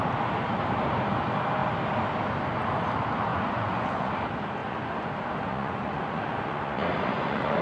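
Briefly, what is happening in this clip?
Twin-engine jet airliners at takeoff power during climb-out.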